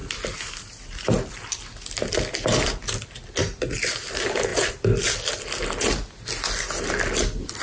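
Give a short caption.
Hands kneading and pressing glossy slime mixed with beads and glitter, making irregular wet clicks, squelches and crackling pops as air pockets burst.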